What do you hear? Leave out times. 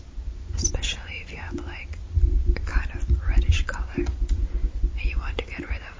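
A woman whispering close to the microphone, with a few light taps and clicks in between.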